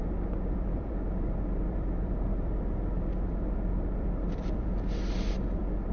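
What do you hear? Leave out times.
Steady low rumble and hum with no swells or claps, and a few faint clicks.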